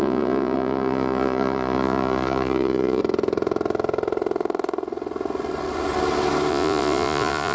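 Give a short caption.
Light turbine helicopter flying low overhead and hovering.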